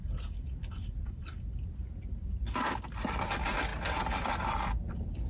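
Close-up crunching of a crispy breaded fried-chicken burger (McDonald's McCrispy Legend) being bitten and chewed. There are faint crackles at first and a denser, louder crunch for about two seconds in the middle.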